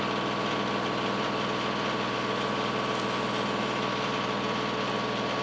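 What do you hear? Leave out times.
TYM 2515 compact tractor's diesel engine running steadily at an even speed while it drives the backhoe attachment digging a trench.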